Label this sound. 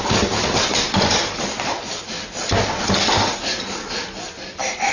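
baby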